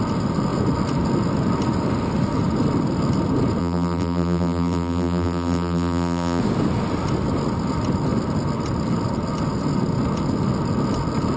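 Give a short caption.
Steady wind buffeting and road rumble on the microphone of a handlebar-mounted GoPro Hero 2 as a bicycle rides along a paved road. The noise is a loud, low rushing that flutters without letup.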